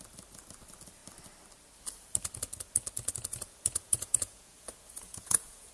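Computer keyboard keys tapped in quick runs as text is deleted in a code editor. The tapping starts about two seconds in and thins to a few single taps near the end.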